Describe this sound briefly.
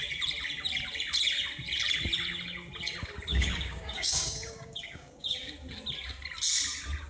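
Birds chirping: a steady chatter of many short, high chirps.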